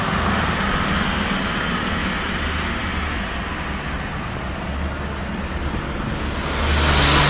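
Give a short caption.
Street traffic: a steady low rumble.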